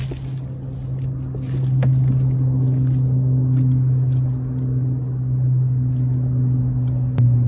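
A steady low motor hum with a few faint clicks, shifting slightly in pitch about seven seconds in.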